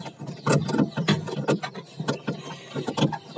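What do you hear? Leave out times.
Hand screwdriver unscrewing a screw from the plastic inner liner of an old refrigerator cabinet, with irregular clicks and knocks of the driver and screw.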